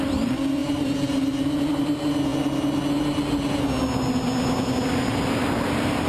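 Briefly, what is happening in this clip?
Electric motors and propellers of an FPV quadcopter heard from its onboard camera: a steady buzzing hum whose pitch wavers and dips as the throttle changes, with a faint high whine above it and rushing air.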